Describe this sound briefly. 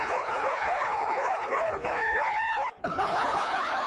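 Several dogs barking and whining, with short yelping calls that rise and fall in pitch.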